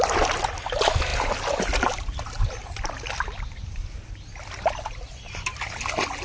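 Shallow muddy water splashing and sloshing in several bursts as hands and an aluminium pot move through it, with a sharp click near the end.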